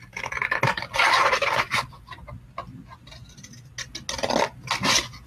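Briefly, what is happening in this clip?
Cereal-box cardboard scratching and rustling as it is handled, in a few short bursts.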